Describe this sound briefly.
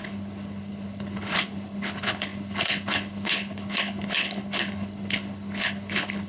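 Stainless-steel kitchen knife slicing vegetables on a cutting board.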